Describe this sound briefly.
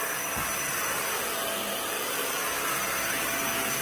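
A Dyson Ball upright vacuum cleaner runs steadily as it is pushed back and forth over carpet: a continuous rush of air with a faint high whine. A few sharp clicks come through.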